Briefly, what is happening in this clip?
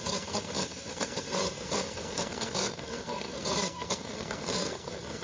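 Miniature railway train running.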